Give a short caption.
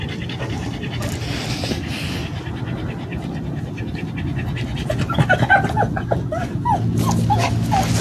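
Small dog panting quickly.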